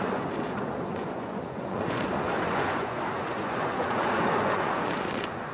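Rough sea water washing and splashing around a boat: a steady rushing noise.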